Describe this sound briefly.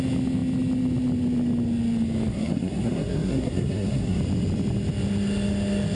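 BMW S 1000 RR's inline-four engine running hard on track, heard close up from a camera mounted on the bike.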